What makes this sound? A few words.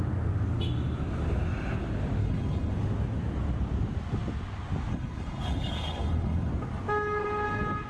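road traffic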